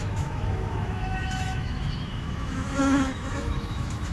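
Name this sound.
insect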